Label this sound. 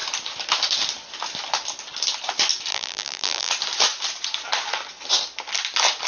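plastic packaging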